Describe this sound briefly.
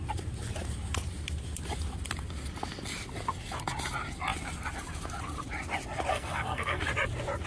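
A Cane Corso and a pit bull panting as they play-wrestle, with scattered small clicks and scuffs.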